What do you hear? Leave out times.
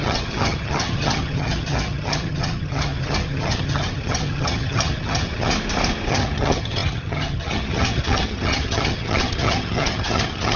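John Deere 4430's six-cylinder turbo diesel just started.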